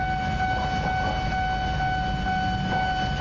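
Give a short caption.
Diesel locomotive hauling a container freight train as it approaches slowly, its engine a steady low rumble with a constant high whine over it.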